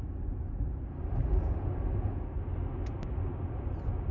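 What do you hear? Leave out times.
Low road and tyre rumble inside a moving car.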